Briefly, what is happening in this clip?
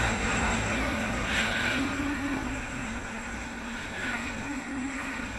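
Homebuilt quadcopter's four 900 kV brushless motors spinning 8x5 props in flight.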